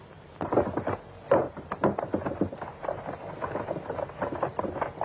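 Indistinct chatter of many overlapping voices, starting about half a second in.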